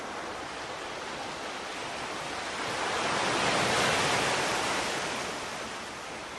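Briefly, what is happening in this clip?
Steady rushing, hiss-like noise of moving water.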